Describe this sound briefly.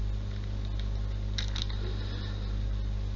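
Steady low electrical mains hum with faint hiss, the recording's background tone.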